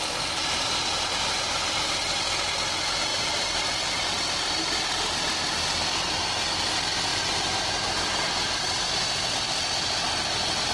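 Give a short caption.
Four-axle MAN trial truck's diesel engine running steadily as the truck crawls over rough ground.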